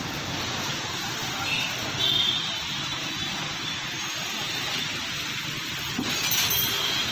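Steady low rumble of outdoor street noise, with no clear engine note in it.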